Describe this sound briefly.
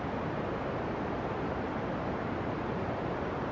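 Steady rushing hiss of steam and gas jetting from the Pisciarelli fumarole vent, even and unchanging, with no breaks.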